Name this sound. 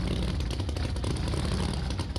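drag car engine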